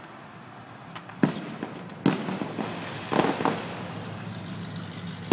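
Distant firework shells bursting: separate sharp bangs, each with a short echo, about five in all, with a quick pair about three seconds in.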